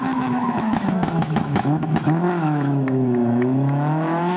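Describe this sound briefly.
Rally cars on a closed tarmac stage, including a Peugeot 206 and a Citroën Saxo, passing one after another at full throttle, their engines revving hard and dropping with gear changes and braking. Each car's note climbs and falls in pitch several times as it runs through.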